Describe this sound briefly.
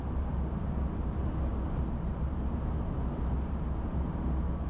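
Inside the driver's cab of an NS ICM (Koploper) electric multiple unit running along the line: a steady low rumble of running noise.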